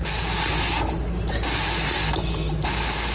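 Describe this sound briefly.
Three hissing bursts of powdered cleanser shaken from a canister into drinking glasses in a sink.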